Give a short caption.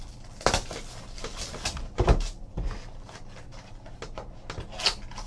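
Hands opening a small cardboard Topps baseball card pack and sliding the cards out.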